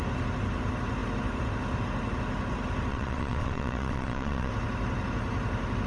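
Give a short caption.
Steady engine and road noise heard from inside a truck cab while cruising on a highway: an even low rumble that does not change.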